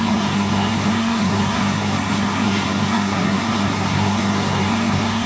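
Steady electrical mains hum, a low, even buzz with a ladder of overtones that does not change.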